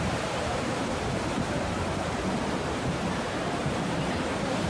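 Small waves washing on a beach in a steady hiss, with faint chatter of beachgoers behind it.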